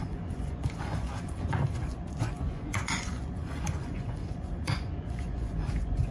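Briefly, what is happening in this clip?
A metal fork mashing potatoes in a glass baking dish, the tines clinking irregularly against the glass.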